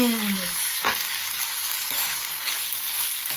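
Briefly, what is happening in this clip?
Chopped bitter melon and onion sizzling steadily as they sauté in a frying pan, with a spoon stirring them.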